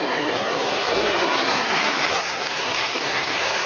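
Audience applauding, with a low tone gliding downward underneath in the first half.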